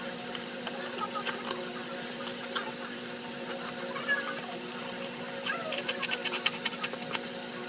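Utility cutter blade cutting a slot in a cardboard box: scattered scraping clicks, with a quick run of about eight clicks a second just past the middle. A steady hum runs underneath.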